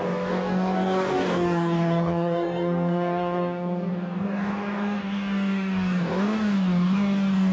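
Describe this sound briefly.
Alfa Romeo GTV 2000's twin-cam four-cylinder engine driven hard, its pitch climbing and dropping again and again as the car accelerates and comes off the throttle through the bends.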